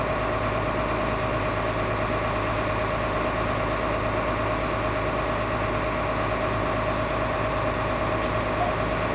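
Heavy construction machinery engine running steadily: a constant drone with a steady higher whine over it.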